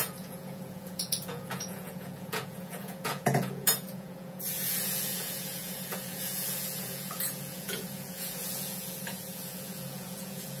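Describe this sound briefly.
Steel spoon clinking and scraping against a pan and small steel bowls during stovetop cooking.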